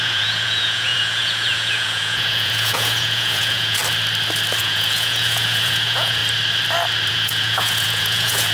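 Steady high drone of insects or frogs chirping, with a few sharp clicks about two and a half, three and a half and seven and a half seconds in.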